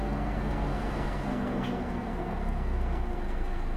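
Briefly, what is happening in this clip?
Scania OmniCity bus heard from inside the saloon while under way: its diesel engine and drivetrain running with a deep rumble over road noise.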